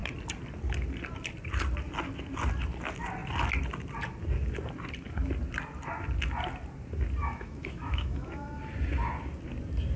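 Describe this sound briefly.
Close-up chewing sounds of people eating pork and rice with their hands: steady rhythmic chewing with wet mouth clicks and smacks.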